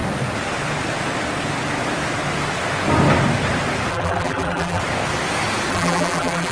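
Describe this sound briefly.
Floodwater pouring through a reservoir's opened spillway gates and churning downstream: a loud, steady rush of water.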